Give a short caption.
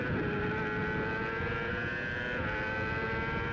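Supersport racing motorcycle engine running hard at high revs under full race use. Its pitch climbs and falls with throttle and gear changes.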